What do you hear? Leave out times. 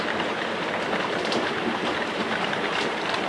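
Model railway trains running on the layout's track: a steady, dense rattle of small wheels over rail joints and pointwork.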